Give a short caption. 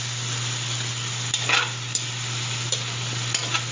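Chicken and vegetables sizzling in an aluminium wok while a metal spoon stirs them, with frequent sharp clicks and scrapes of the spoon against the pan. A steady low hum runs underneath.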